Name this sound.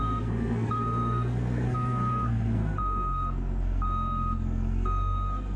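reach stacker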